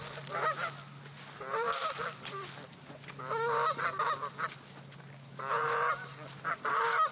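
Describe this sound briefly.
Canada geese honking.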